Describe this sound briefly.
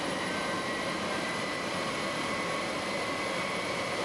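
Air Force One's jet engines, on a Boeing 707-based VC-137, running on the ground with a steady high whine as the plane readies to taxi.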